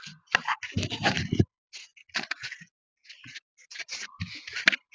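Scattered short scrapes, clicks and rustles at irregular intervals, with brief drops to silence between them.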